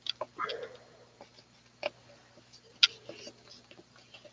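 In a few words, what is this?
plastic cup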